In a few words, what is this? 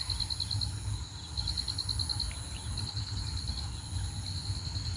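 insects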